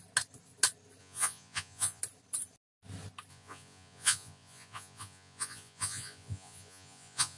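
Steel spoon stirring a thick mix of semolina and curd in a plastic bowl: faint, irregular clicks and scrapes of the spoon against the bowl, several a second.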